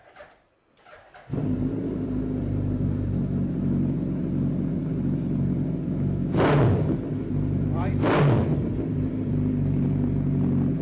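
Suzuki Hayabusa's inline-four engine, fitted with a replica Austin Racing exhaust, fires up about one and a half seconds in and settles into a loud, massive-sounding idle. It is blipped twice in quick revs, about six and a half and eight and a half seconds in.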